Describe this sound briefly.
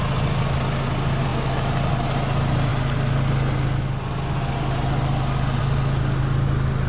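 2010 Kia Forte Koup SX's 2.4-litre inline-four engine idling steadily.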